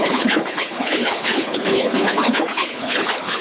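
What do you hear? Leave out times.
Rotary premade-pouch packing machine running: a dense mechanical clatter broken by frequent sharp hisses and clicks.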